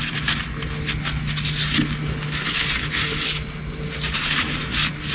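Cloth rag wiping and rubbing over the metal clutch assembly and engine case in a run of short scuffing strokes, over a steady low hum.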